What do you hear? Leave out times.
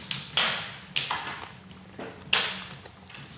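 Wet squelching and irregular taps as a cut-open plastic squishy pack filled with water beads is squeezed by hand, the gel beads spilling out onto the table. A handful of louder squelches stand out among the smaller ones.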